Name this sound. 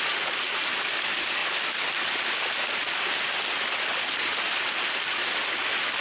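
stream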